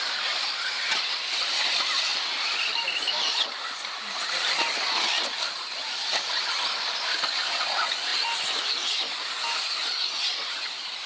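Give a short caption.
Radio-controlled off-road cars racing round a track, their motors giving a continuous high whine with pitch glides as they speed up and slow down.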